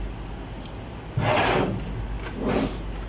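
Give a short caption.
Plastic front bezel of a Dell OptiPlex 3010 tower case being pulled off its metal chassis.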